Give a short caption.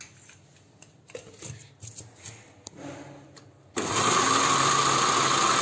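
A few light knocks as the lid is handled onto a glass blender jug.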